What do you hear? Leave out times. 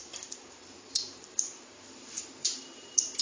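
Cooking oil heating in a non-stick kadai, giving sharp, irregular crackles and pops over a steady low hum.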